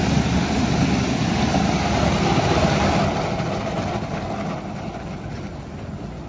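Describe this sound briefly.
Christ Genius Vitesse rollover car wash running over a car: a steady rush of spraying water and machinery.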